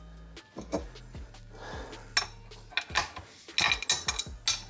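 Metal clinks and taps as tools and cam followers knock against a Ford 2.3L Lima cast-iron cylinder head while it is stripped, with a quick run of ringing clinks about four seconds in.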